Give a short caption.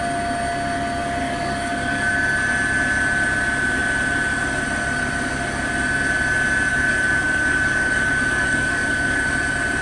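Helicopter heard from on board: a steady drone of engine and rotor noise with a constant high-pitched turbine whine.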